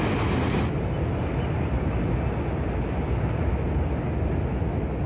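Sea waves washing against a rock breakwater, with wind rumbling on the microphone. About half a second in, the hissy upper part of the sound drops away abruptly.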